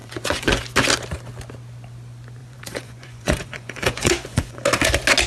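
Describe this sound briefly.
A plastic clamshell VHS case and cassette being handled: scattered clicks, taps and rustles of plastic.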